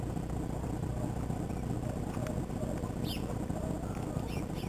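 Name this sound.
bird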